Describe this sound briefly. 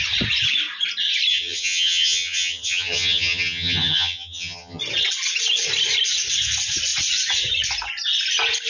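A flock of budgerigars chattering and warbling nonstop, many birds at once, with scattered soft low thumps among the chirps.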